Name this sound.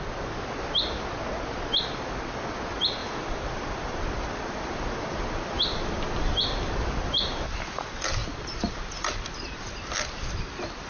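bird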